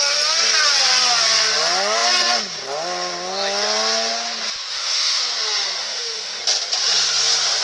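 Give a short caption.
Two small hatchback rally cars passing one after the other at stage speed.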